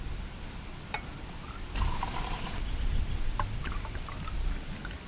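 A drink being poured into a tumbler, a red mixer and then tonic water, for a few seconds from about one and a half seconds in, with a click before it and a few light clicks during it.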